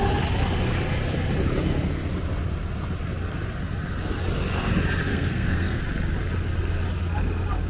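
Street traffic ambience: a steady low rumble from passing scooters and cars.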